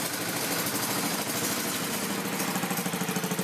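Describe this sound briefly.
Sears garden tractor's small gasoline engine running steadily.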